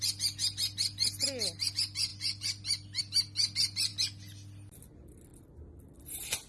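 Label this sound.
cat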